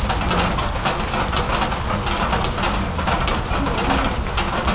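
Light rain pattering steadily, with a few short bird calls now and then.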